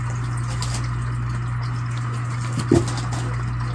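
A low steady hum over faint hiss, with one sharp click about three seconds in.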